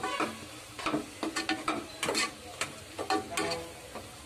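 A metal ladle scraping and knocking against a metal cooking pot while stirring a thick onion-tomato masala, in irregular strokes about two or three a second, some with a brief metallic ring. The spice powders (chilli, coriander, turmeric) are being mixed into the masala.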